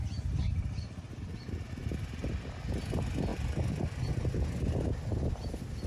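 Wind buffeting the microphone: a steady low rumble, with rapid, irregular gusting bursts from about one and a half seconds in.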